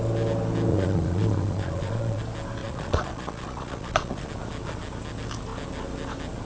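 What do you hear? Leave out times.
A horse's hooves stepping on a gravel forest track.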